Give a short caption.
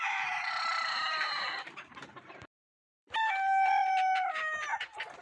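Several roosters crowing one after another, a dozen or so crows, some overlapping, with hens clucking in between.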